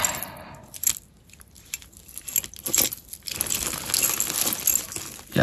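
A heap of costume jewelry being rummaged through by hand: metal chains, bangles and beads give scattered clinks about a second in and again around three seconds, then a longer stretch of small clicks and rustling.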